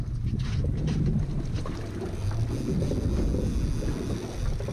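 Wind buffeting the microphone on an open boat: a steady low rumble.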